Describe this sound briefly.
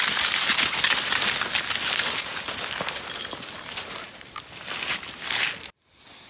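Coonhounds being turned loose from their collars and dashing off through dry leaves and patchy snow.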